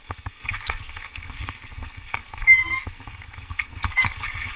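Mountain bike rattling and knocking over rocks on a rough downhill trail, picked up through the GoPro's housing as a steady low rumble of wind and vibration full of sharp clatters.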